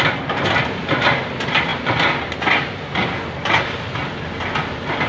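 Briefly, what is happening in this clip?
Doosan hydraulic excavators running.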